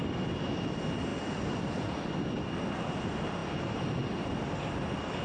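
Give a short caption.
Airbus A320-family airliner's jet engines running at taxi power: a steady rumble with a constant high-pitched whine over it.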